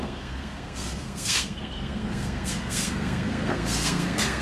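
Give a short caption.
Hair-cutting scissors snipping through wet hair in scattered single snips, about a dozen, over a steady low hum.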